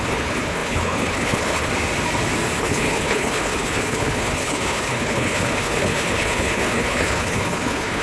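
Mori Seiki MS-850 three-phase lathe running, its spindle and chuck turning with a steady mechanical whir. Two short sharp clicks, a few seconds apart.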